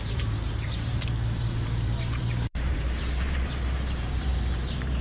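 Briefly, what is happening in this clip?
Rural outdoor ambience: a steady low rumble under a steady high buzz, with scattered short chirps and clicks of birds.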